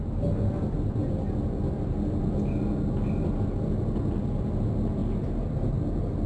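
Steady low running rumble heard from inside a moving tram.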